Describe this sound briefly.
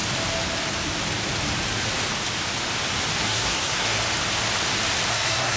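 Heavy rain pouring down as a steady rushing hiss.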